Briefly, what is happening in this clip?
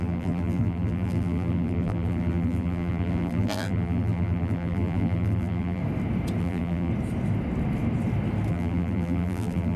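Steady cabin noise of an E7 series Shinkansen running at speed: an even low rumble of the running gear and rushing air, with a faint steady high whine.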